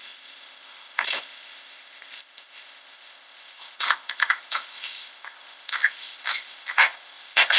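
Small metal parts of a vintage brass soldering-iron blowtorch clicking and clinking as it is taken apart: a single click about half a second in, then scattered clinks in small clusters, the loudest near the end.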